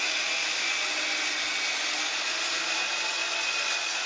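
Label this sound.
miter saw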